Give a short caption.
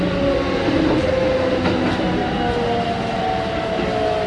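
Kintetsu 1420 series VVVF inverter electric train running, heard on board. The traction motor whine falls slowly in pitch as the train slows, over steady running noise and the odd click of the wheels over rail joints.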